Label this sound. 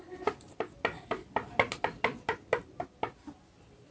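handling noise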